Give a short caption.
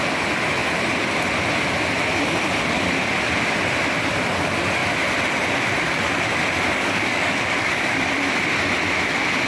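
Fast, shallow mountain river rushing and splashing over rocks and boulders: a steady, unbroken rush of white water.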